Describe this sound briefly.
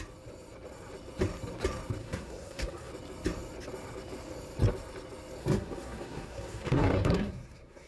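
A ball of clay being slapped and patted down onto a bat on a potter's wheel: scattered knocks and a couple of loud thumps as the bat and clay are set down.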